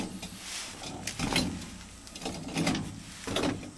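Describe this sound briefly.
Folding camp cot being assembled: a few sharp clicks as the leg bars are snapped onto the frame.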